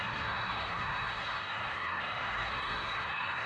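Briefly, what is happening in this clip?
Boeing 747-400 jumbo jet taxiing past close by on its four turbofan engines at taxi power: a steady jet rumble with a high thin whine over it.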